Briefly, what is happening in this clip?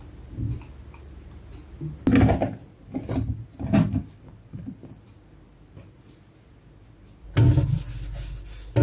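Hand scrubbing inside a dishwasher with a sponge and cloth: continuous rubbing and scraping around the tub and filter sump, with several sharp knocks. Before the scrubbing begins there are a few separate knocks and a short quiet gap.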